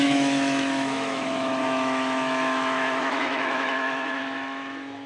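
Renault RS10 Formula 1 car's 1.5-litre twin-turbo Gordini-Renault V6 driving past and away. Its engine note dips slightly in pitch at first, then holds steady as it fades into the distance.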